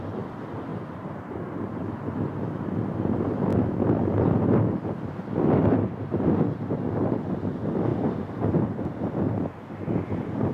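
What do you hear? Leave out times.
Wind buffeting the microphone.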